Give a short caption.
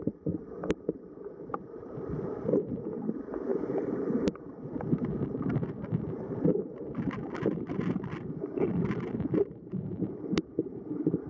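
Water noise picked up by a camera in an underwater housing moving through a swimming pool: an uneven, muffled rushing wash.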